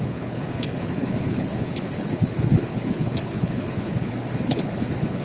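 Five or six faint, sharp clicks spaced a second or so apart, over low steady room hiss: a computer mouse clicking.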